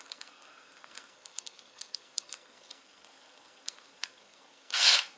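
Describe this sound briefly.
Cordless drill-driver running in short bursts, about eight of them, backing out the Torx screws that hold the housing of a cordless mini chainsaw together, with small clicks between the bursts.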